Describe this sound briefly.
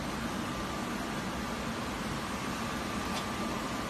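Heat-shrink tunnel of a kitchen-towel roll packing machine running: a steady blower and conveyor whir with a low hum and a faint high whine.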